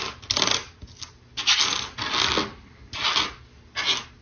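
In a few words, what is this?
LEGO pieces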